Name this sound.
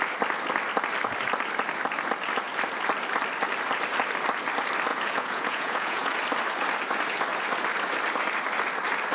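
applause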